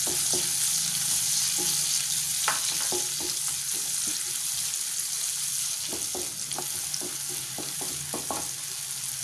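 Sliced onions sizzling steadily as they fry in hot oil in a kadai, with a wooden spatula stirring them and knocking and scraping against the pan now and then.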